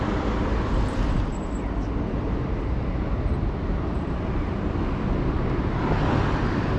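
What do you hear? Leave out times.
Road traffic: motor vehicles running and passing, their engine pitch rising and falling a couple of times.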